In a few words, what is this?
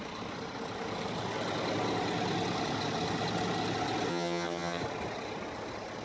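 truck engine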